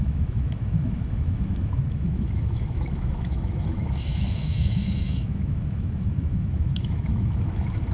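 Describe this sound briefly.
Scuba diver breathing through a regulator underwater.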